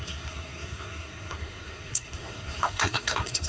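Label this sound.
ratchet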